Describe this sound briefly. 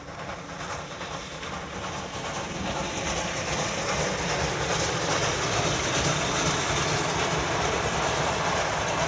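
Pt47 steam locomotive hauling a passenger train past at speed.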